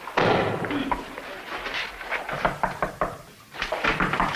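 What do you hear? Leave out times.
Film soundtrack of a crowd moving on a wooden floor: footsteps and knocks of furniture.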